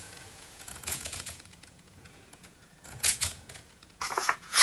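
Plastic toy slinky being handled by hand: a few soft rustling, clicking bursts of its coils, the loudest two near the end.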